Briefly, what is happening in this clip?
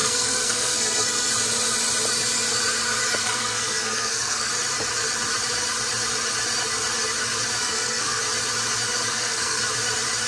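KitchenAid 575-watt stand mixer running steadily on speed 2, its dough hook kneading bread dough in the steel bowl.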